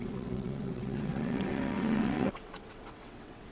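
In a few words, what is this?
noodle strainer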